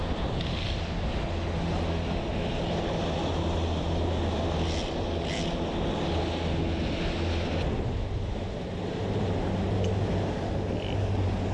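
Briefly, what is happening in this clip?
Boat engine running steadily at trolling speed, a low even hum, with water rushing along the hull and wind buffeting the microphone.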